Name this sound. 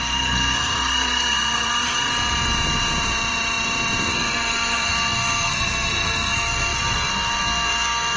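RC aircraft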